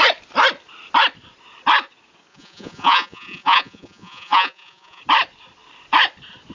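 Small terrier-type dog barking at a garter snake: nine short, high barks, irregularly spaced about half a second to a second apart.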